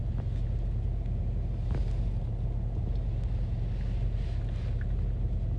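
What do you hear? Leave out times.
Steady low rumble inside a car's cabin.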